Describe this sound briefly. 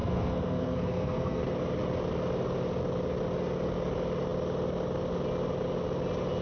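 Single-engine light aircraft's engine and propeller droning steadily, heard from inside the cabin.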